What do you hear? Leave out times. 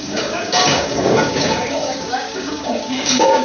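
Dishes and utensils clinking at a kitchen counter, with about four sharp, ringing clinks.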